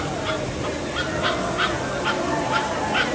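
A dog barking over and over in quick, sharp yaps, about three or four a second, over steady background noise.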